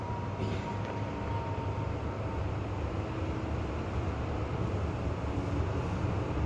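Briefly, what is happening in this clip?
Interior running noise of an MTR M-Train passenger car: a steady low rumble of wheels on rail and running gear, with a faint whine that drifts in pitch.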